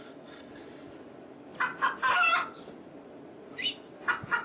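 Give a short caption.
Chicken-like clucking calls.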